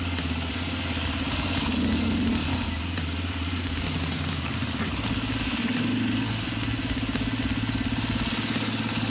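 Single-cylinder four-stroke KTM dirt bike engine running at low speed on a trail, its note rising and falling a little with the throttle and shifting lower about three and a half seconds in.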